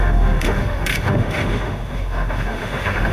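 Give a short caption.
Off-road vehicle engine running as it drives slowly over rough dirt and grass, its pitch rising and falling with the throttle.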